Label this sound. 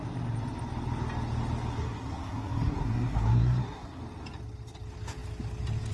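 dump truck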